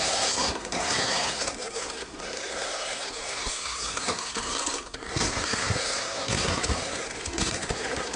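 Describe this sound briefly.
Traxxas TRX-4 Sport RC crawler driving over snow and ice: its electric drivetrain whines, rising and falling with the throttle, while the tyres crunch through icy snow.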